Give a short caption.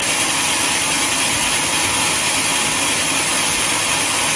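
Large sawmill band saw running and ripping lengthwise through a big log, a steady dense hiss of the blade in the wood.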